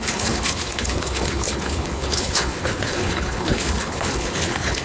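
Miniature Pinscher puppies scuffling around on a concrete floor: small irregular clicks and scrapes, several a second, over a low steady rumble.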